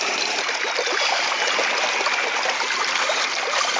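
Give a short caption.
Four brushed electric motors and two transmissions of a 1/14-scale RC tracked semi truck whining, the pitch rising and falling with the throttle, with a rapid clatter from the rubber tracks over a steady hiss.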